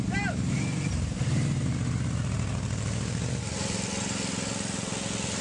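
The engine of a homemade riding lawnmower running steadily, its note shifting about one and a half seconds in and again about three and a half seconds in.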